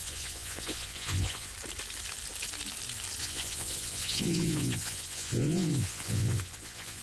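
Meat sizzling in hot fat in a coated frying pan over charcoal, with a steady crackle and many small pops and spits. A few short murmurs from a man's voice come in about four and a half and five and a half seconds in.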